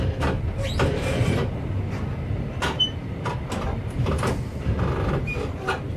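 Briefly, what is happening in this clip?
Passenger train running slowly into a station, heard from inside the carriage: a steady low running rumble with irregular clicks and knocks of the wheels over points and rail joints.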